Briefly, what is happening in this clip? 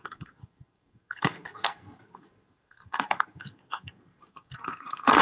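Cardboard toy box and its packaging being handled: faint rustles and clicks.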